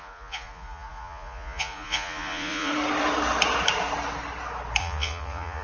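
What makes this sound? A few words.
hand tools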